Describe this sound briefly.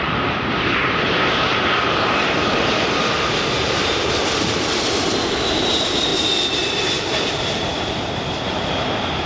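Boeing 747-400's four Rolls-Royce RB211 turbofans passing low overhead on landing.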